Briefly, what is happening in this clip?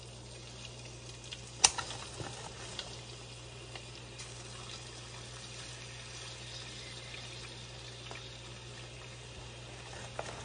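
Olive oil sizzling quietly and steadily in a skillet as handfuls of fresh spinach leaves are dropped in, over a constant low hum.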